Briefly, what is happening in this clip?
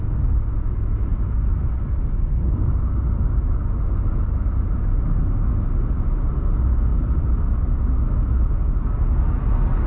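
Steady low rumble of a car driving, heard from inside the cabin: engine drone and tyre noise on the asphalt, without changes in pitch.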